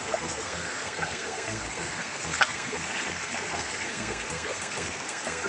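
River water running and trickling steadily, with a few faint knocks or small splashes.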